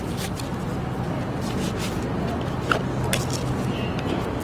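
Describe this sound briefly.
Wrist guards being handled and strapped on: soft rustles and scattered small clicks of fabric and straps, over a steady low hum.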